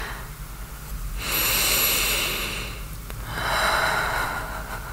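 A woman's close-miked breathing: a long sniff in, about one and a half seconds, then a slower breath out, as if smelling someone.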